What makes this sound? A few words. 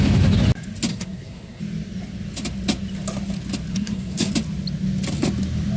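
incubator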